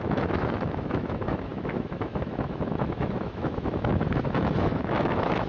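Wind noise: a rushing, buffeting hiss that rises and falls unevenly.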